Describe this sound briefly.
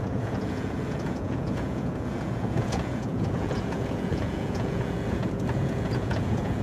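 Volvo FH 440 plow truck's inline-six diesel engine running steadily under way, heard from inside the cab, with the rumble of the truck driving over snow.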